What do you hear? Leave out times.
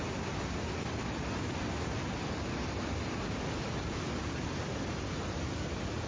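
River cascades in full flood after heavy rain, whitewater pouring over broad tiers in a loud, steady rush.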